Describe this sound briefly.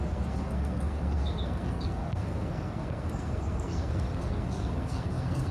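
Small songbirds, finches among them, chirping in short high calls scattered throughout, over a steady low background rumble.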